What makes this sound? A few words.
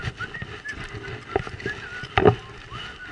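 footsteps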